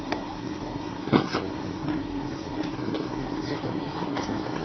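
A few small, irregular wet clicks and smacks of a baby's lips and mouth on a lemon half, the loudest a little over a second in, over a steady low hum.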